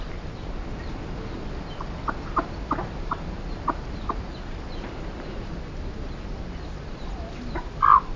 heavy mid-day breeze in the large trees... and farm life in motion...
Southern Province, Zambia, 12 July 2016